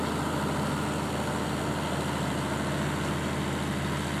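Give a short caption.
Zetor Crystal 12145 tractor's six-cylinder turbo diesel running steadily under load while pulling a cultivator through a field.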